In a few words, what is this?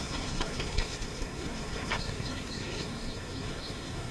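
metal tapping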